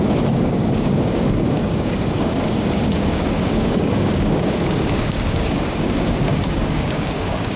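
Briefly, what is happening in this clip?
Severe thunderstorm: heavy rain pouring down with gusting wind and rumbling thunder.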